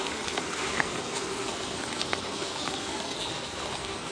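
Mountain bikes rolling over a cobblestone track: a steady hiss of tyres on the stones with scattered small clicks.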